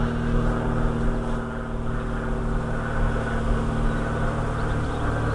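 Honeybee swarm buzzing in the air as it gathers at a swarm trap: a loud, steady hum.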